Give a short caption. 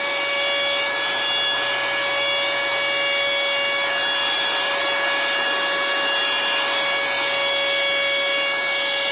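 Kaltmann Titanium 40V brushless cordless leaf blower running at a steady high whine with a rush of air, blowing across a wet car bonnet. The sound is played at double speed, which raises its pitch.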